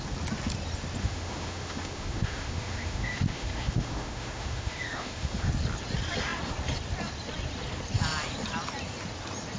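A pony's hooves thudding on soft sand arena footing as it canters round a jumping course, with one sharper, louder thump about three seconds in. Faint voices in the background.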